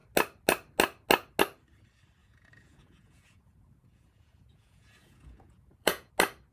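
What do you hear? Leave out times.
Runs of sharp hammer taps driving the wedge pin into a wedged nail tenon joint, drawing two sections of the chair's rim together. There are several short groups of taps.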